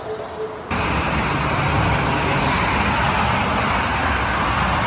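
Steady, even rush of distant motorway traffic, cutting in abruptly about a second in after a quiet moment.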